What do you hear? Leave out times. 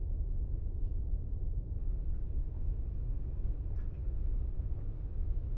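A steady low rumble.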